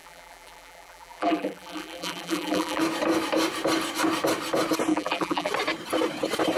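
A finely set block plane shaving the wooden sole of a coffin smoother, truing up uneven high spots in the sole. It starts sharply about one and a half seconds in, then runs as a quick series of short scraping strokes, a few a second.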